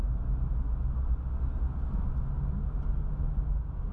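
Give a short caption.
An older car's engine and road noise heard from inside the cabin while driving: a steady, loud low rumble, with the engine note shifting slightly in pitch.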